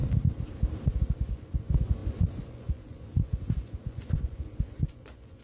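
Irregular dull, low thumps and knocks, several close together at first, then about one a second.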